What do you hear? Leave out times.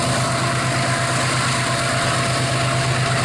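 GE diesel-electric freight locomotive's engine running steadily at idle: a loud, even, deep drone.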